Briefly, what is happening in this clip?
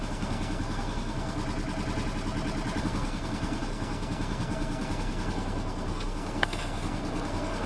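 Polaris Ranger UTV engine idling steadily.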